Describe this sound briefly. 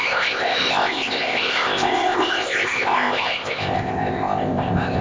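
Overlapping chatter of several people talking at once.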